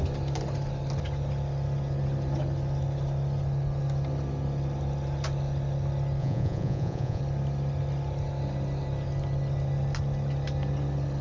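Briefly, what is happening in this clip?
A fishing boat's engine running steadily at low trolling speed, a constant low drone. Scattered light clicks and knocks from gear being handled on deck.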